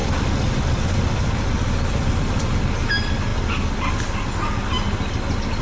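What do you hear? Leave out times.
Steady low hum of an idling vehicle engine.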